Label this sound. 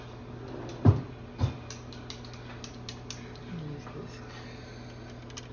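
cutlery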